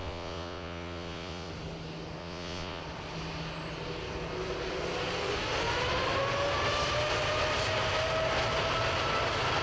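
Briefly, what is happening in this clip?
Boeing 787-8 Dreamliner's Rolls-Royce Trent 1000 engines spooling up to take-off power.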